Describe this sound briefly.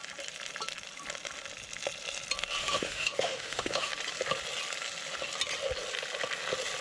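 Food frying in a hot pan with a steady sizzle while it is stirred.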